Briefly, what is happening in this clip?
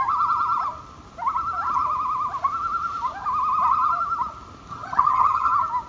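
Common loon tremolo calls.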